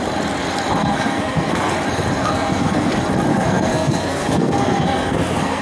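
Wind buffeting the microphone in irregular gusts over a steady low rumble, the strongest gust about four seconds in.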